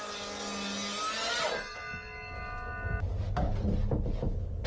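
A power tool runs for about two seconds with a slightly rising whine and stops abruptly, leaving a ringing tone for about a second. Then come several knocks and clatter of wood.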